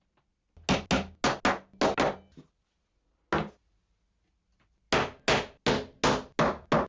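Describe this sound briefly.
Small hammer tapping tiny nails into thin wooden strips in a wooden frame: a quick run of about seven sharp strikes, a single strike.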